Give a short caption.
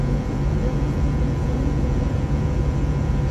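Steady cabin noise of an Airbus A320 climbing out: a deep, even rumble of jet engines and airflow with a few constant humming engine tones over it, heard from a window seat.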